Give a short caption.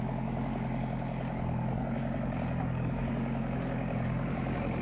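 JCB backhoe loader's diesel engine running steadily at a working speed of about 1400 rpm while the backhoe digs.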